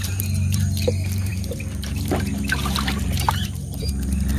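Water dripping and trickling from a wet cast net as it is gathered up and lifted in a small boat, with light scattered clicks, over a steady low hum.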